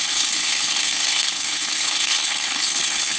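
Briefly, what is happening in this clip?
Small electric motor in a Meccano model helicopter running steadily, spinning the main and tail rotors with an even, high-pitched whir.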